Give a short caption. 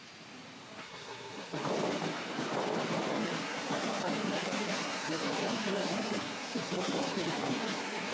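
Korail 341000-series electric multiple unit arriving along the platform.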